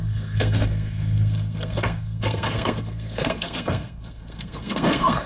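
Scattered light clicks and knocks of hands working at old wiring and a relay in an engine bay, over a steady low hum that fades out near the end.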